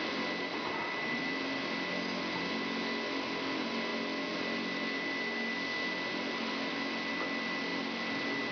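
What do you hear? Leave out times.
Grinding-ball production line machinery running with a loud, steady noise and a constant high whine.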